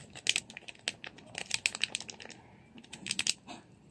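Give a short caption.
Paper-and-foil sachet of barley grass powder crinkling as it is held open and shaken over a glass to pour the powder out, in bursts of rapid small crackles.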